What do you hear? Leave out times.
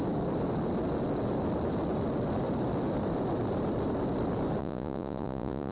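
Steady rush of wind and engine-propeller drone from a light aircraft in level cruise, picked up by a camera mounted under the wing, with a thin steady high whine running throughout.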